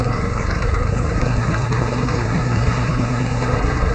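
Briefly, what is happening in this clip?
Kubota B7100 HST compact tractor's small three-cylinder diesel running steadily.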